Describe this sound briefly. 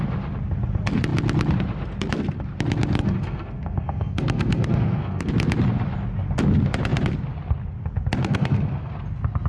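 Machine guns firing blanks in repeated rapid bursts, over a steady low rumble of tank engines.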